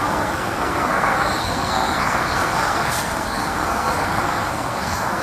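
Steady distant hum of city traffic, with a few faint, high bird chirps about two seconds in.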